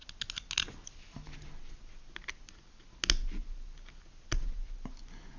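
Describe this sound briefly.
A small screwdriver and metal folding-knife parts being handled: faint, irregular light clicks and scrapes.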